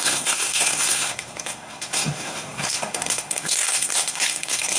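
Foil Yu-Gi-Oh booster pack wrapper crinkling as it is handled and then torn open by hand. The sound comes in two spells: a short one starting just after the beginning, and a longer, denser crackling from about two and a half seconds in until just before the end.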